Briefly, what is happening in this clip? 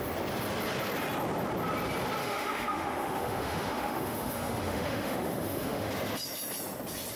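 Double-stack intermodal well cars of a CSX freight train rolling past at close range: steady wheel-on-rail rumble with clicking over the rail joints and a thin, high-pitched wheel squeal.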